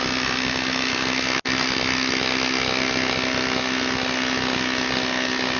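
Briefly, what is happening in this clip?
Makita brushless cordless impact driver hammering a 6-inch lag screw into a solid wood stump under heavy load.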